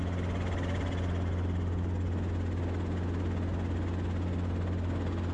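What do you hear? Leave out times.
Robinson helicopter in flight, heard from inside the cockpit: a loud, steady low drone of rotor and engine that does not change.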